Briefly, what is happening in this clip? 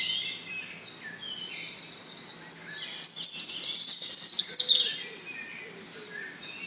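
Chicks peeping in repeated bursts of high, downward-gliding chirps.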